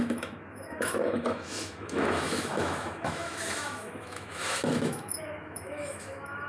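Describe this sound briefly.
Metal spoon stirring and scraping halwa as it roasts in ghee in a steel kadai.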